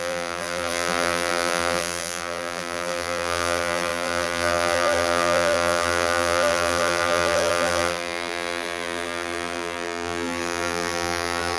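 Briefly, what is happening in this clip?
Makita LC1230 slow-speed metal-cutting saw with a 305 mm carbide-tipped blade, switched on with a click and sawing through thick steel pipe with a steady, loud cutting noise.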